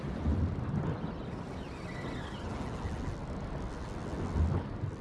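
Steady rushing noise of surf and wind at a rocky shore, with dull low thumps about half a second in and again near the end.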